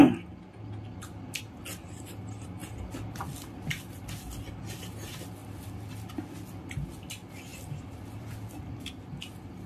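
Eating sounds up close: faint scattered clicks of chewing and of fingers mixing rice with curry on a banana leaf. A short loud sound with a falling pitch comes right at the start.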